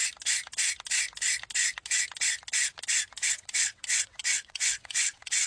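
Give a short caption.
Warheads Super Sour Spray candy pump bottle being pumped over and over into a glass.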